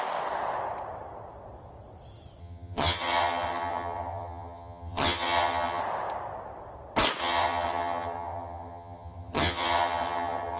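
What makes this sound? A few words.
pistol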